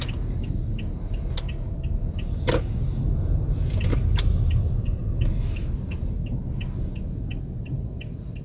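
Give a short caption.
Car cabin rumble while driving slowly on a snow-covered road.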